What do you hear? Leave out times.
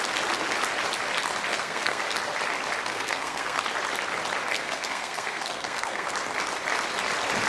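Concert hall audience applauding.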